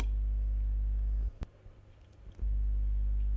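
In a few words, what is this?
hum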